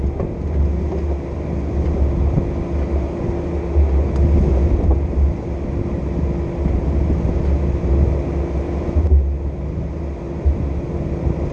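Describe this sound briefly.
Off-road vehicle driving along a trail: a continuous engine and drivetrain rumble, heavy in the low end.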